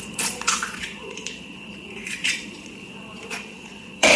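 Hen's eggs being cracked by hand into a plastic mixing bowl: small clicks and crackles of eggshell being pulled apart, then one sharp crack about four seconds in as the next egg is knocked against the bowl's rim.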